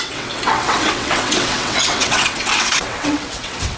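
Cutlery clinking and scraping on dinner plates, a scatter of light irregular taps, with a dull low bump near the end.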